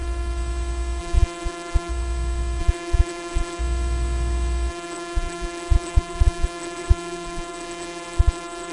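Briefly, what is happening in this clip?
A steady electrical hum with a constant tone over it, unchanging throughout, typical of noise in a live sound or recording feed.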